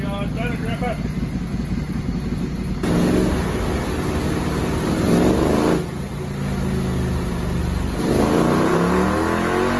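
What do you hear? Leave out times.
2018 Suzuki SV650's 645 cc 90-degree V-twin with a full Yoshimura exhaust, run on a chassis dyno.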